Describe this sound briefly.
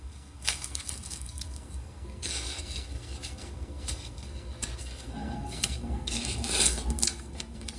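Blue painter's tape being peeled off a painted foam RC seaplane float: short irregular rips and crinkles of the tape, some sharper than others, over a steady low hum.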